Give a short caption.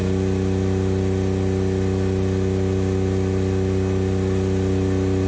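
An engine running steadily.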